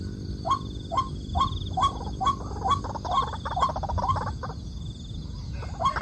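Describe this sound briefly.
White-breasted waterhen calls.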